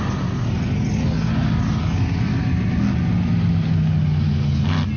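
Engine of a Polaris RZR side-by-side running as it speeds past close by and pulls away, a steady drone that sits slightly lower in pitch from about three seconds in.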